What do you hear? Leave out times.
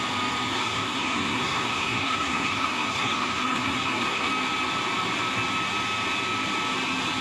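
Kenwood food processor's motor running at full speed as its blade chops tomatoes and onion into a coarse pulp, a steady whine that rises slightly in pitch as the load thins.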